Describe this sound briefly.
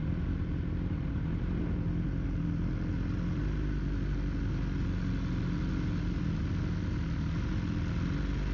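BMW S 1000 R's inline-four engine running at a steady speed while the bike is ridden, the pitch holding level throughout.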